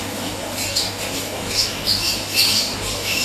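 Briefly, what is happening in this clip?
Steady low hum of aquarium equipment, with many short, high-pitched chirps or squeaks scattered irregularly through it.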